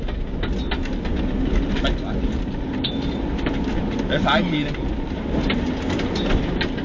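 Rally car driving hard on a gravel stage, heard from inside the cabin: a steady engine drone that changes pitch about halfway through, mixed with tyre and road noise and frequent sharp clicks and knocks from the rough dirt track.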